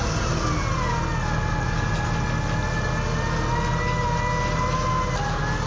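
Roll-off truck's engine running under load while its hoist pulls a steel dumpster up onto the tilted bed. A thin whine rides over the engine: it slides down about half a second in, slowly rises, then drops again near the end.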